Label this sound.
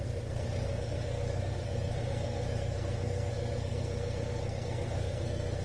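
car engine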